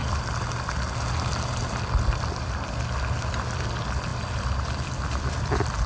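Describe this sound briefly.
Water at a rolling boil in a tea kettle on a wood-pellet hobo stove, with a faint, steady bubbling hiss and fine crackle.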